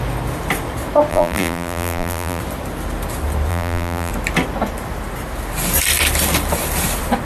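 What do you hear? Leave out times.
Backyard hens clucking in short, scattered calls while they feed, with sharp pecking taps at a galvanized metal treadle feeder.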